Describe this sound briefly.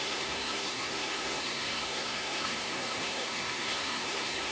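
A Reliant 6x48-inch belt sander and a shop vacuum running together with a steady whine, while a fretboard held in a rocking radius jig is sanded on the 80-grit belt.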